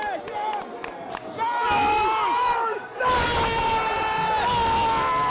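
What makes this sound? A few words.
shouting crowd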